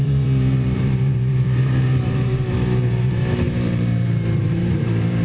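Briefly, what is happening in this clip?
Sport motorcycle engine at track speed, heard from on board with wind rush.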